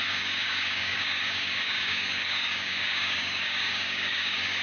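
High-speed pencil sharpening machine running steadily: a low motor hum under an even whirring noise.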